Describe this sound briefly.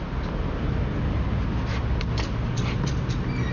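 Motorcycle engine running with steady road and wind noise.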